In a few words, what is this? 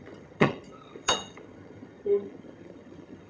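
clinks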